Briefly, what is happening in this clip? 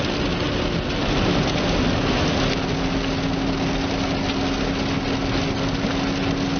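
Heavy rain pelting a car's windshield and roof, heard from inside the car, with a steady low hum from the car underneath.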